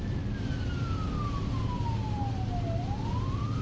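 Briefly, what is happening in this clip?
Emergency vehicle's wail siren running code 3, heard from inside its cab.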